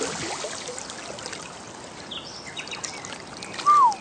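Water sloshing and trickling around a hooked sturgeon in the shallow margin, dying down after a splash. Near the end, one short falling whistle.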